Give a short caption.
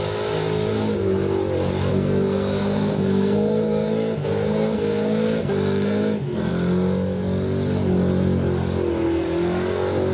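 Holden VS Commodore V8 held at high revs through a burnout, the engine note wavering up and down as the spinning rear tyres screech.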